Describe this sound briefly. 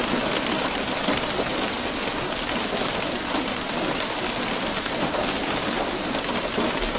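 A recording of steady rainfall: an even hiss with many small drop ticks, unchanging throughout.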